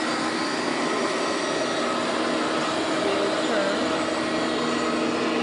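Clarke 576A CarpetMaster industrial carpet cleaner's motor running steadily, an even rushing noise with a few constant tones in it.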